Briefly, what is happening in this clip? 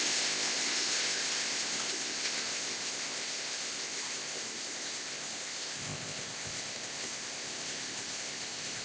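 Steady rain falling on open countryside vegetation, an even hiss without a break.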